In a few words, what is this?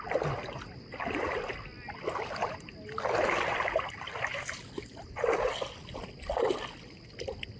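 water splashing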